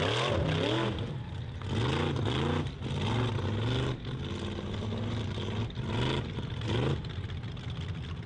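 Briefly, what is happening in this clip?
Formula Offroad hill-climb car's engine revving hard and repeatedly, its pitch climbing and falling as the throttle is worked, with many short sharp cracks among the revs.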